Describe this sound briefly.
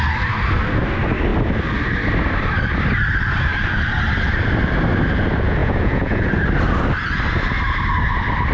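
Electric go-kart at speed on an indoor track, heard from the driver's seat: a steady rush of tyre and track noise, with a high whine that rises and falls several times as the kart slows for corners and speeds up again.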